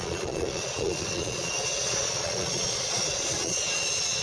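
Zip line trolley pulleys running down the steel cable, a steady whirring whine over a hiss that slowly grows louder as the rider comes down.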